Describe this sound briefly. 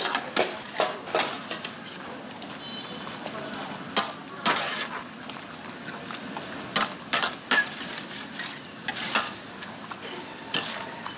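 Metal ladle and spatula scraping and clanking against a large steel wok as a stir-fry is tossed, with many irregular sharp strikes over a steady hiss of frying.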